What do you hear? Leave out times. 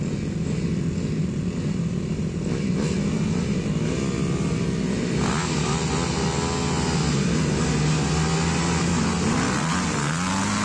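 Several dirt-bike engines running together on a start line, blipped and revved up and down.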